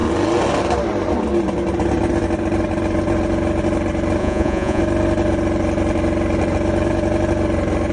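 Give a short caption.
Mercury two-stroke outboard with ADI ignition running on a test stand, freshly timed to about 19 degrees maximum advance. It runs steadily.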